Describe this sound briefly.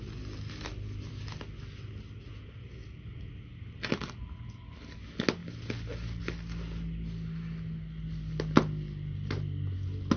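Packing tape and a plastic-and-bubble-wrap parcel being cut and torn open with a small cutter blade: scattered sharp crinkling and tearing noises.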